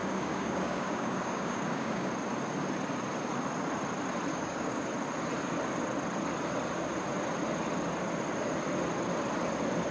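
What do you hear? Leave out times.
Distant green JR 201 series electric commuter train crossing a river bridge.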